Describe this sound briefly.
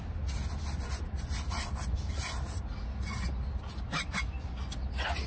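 Steel trowel scraping and smearing wet cement mortar over the inside walls and floor of a cement planter box, in many short, irregular strokes.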